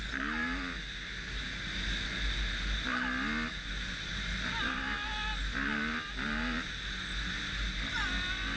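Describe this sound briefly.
Kawasaki KX250F four-stroke single-cylinder dirt bike engine being ridden, revving up and dropping back again and again as the throttle is worked and gears change, over steady wind noise on the camera.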